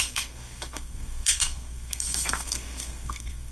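Paintbrush tapped against pencils to flick watercolor spatters onto the paper: a quick run of light clicks at the start, then a couple of single clicks about a second in, with faint handling in between.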